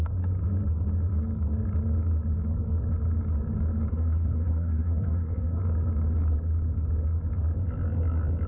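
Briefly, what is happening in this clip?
Mountain bike rolling along a paved road: a steady low rumble of wind buffeting the camera microphone, mixed with tyre noise.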